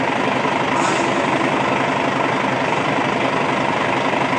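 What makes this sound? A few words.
vehicle engine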